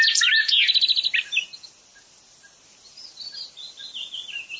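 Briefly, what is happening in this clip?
A songbird singing two phrases of quick, varied notes with rapid trills.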